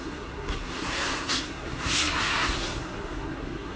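Plastic sleeve pages of an art portfolio rustling and crinkling as a page is turned, in two swells of a second or so each, over a faint steady hum.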